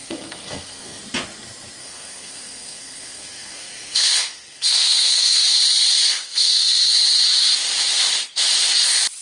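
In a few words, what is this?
air blow gun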